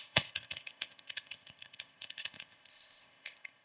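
Typing on a computer keyboard: a quick, irregular run of key clicks, with a couple of louder clacks in the first half-second.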